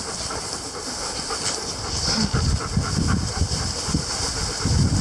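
Two-month-old puppies scrambling through grass right at the microphone: irregular rustling and soft thumps that build up from about two seconds in and are loudest near the end, over a steady high hiss.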